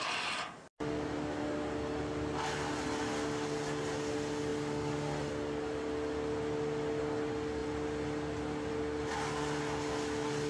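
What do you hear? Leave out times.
A trailer-mounted wood chipper running steadily, with three spells of louder rough noise as branches are chipped. It opens with a brief drill whir and ends with a cut to a lower steady motor hum from a handheld powered concrete float.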